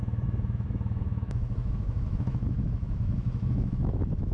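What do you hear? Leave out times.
Motorcycle engine running steadily under way, heard from on board the bike, with a quick regular pulsing.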